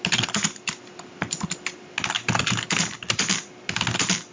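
Typing on a computer keyboard: runs of quick keystroke clicks with short pauses between them as a line of code is entered.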